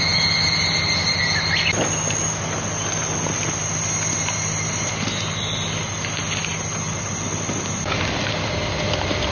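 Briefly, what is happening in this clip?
Forest ambience dominated by a steady, high-pitched drone of insects.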